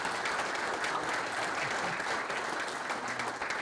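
Audience applauding steadily: many people clapping their hands at once.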